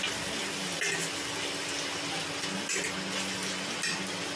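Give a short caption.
A stainless steel slotted spatula scrapes and knocks against a frying pan as chicken fry is stirred, in irregular clicks and scrapes over a steady low hum.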